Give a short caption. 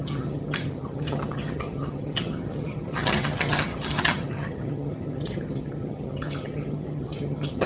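A man eating pepperoni pizza.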